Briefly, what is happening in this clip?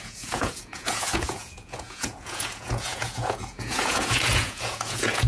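Paper rustling and crinkling with irregular sharp clicks as the thick, mixed-paper pages of a handmade junk journal are flipped by hand.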